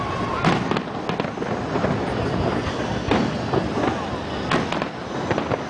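Aerial firework shells bursting in an irregular series of sharp bangs, about eight in all, the strongest about half a second in and about four and a half seconds in.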